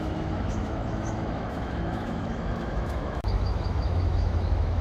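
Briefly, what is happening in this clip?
Steady outdoor city background with a low rumble typical of distant urban traffic, shifting abruptly a few times.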